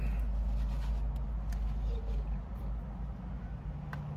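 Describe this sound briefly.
Low steady rumble inside a car's cabin, with a few faint clicks and rustles.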